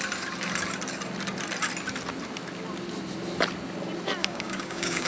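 A child's bicycle with training wheels rolling over asphalt, with scattered light clicks and rattles, over a steady low hum and hiss.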